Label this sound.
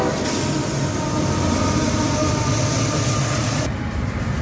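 train horn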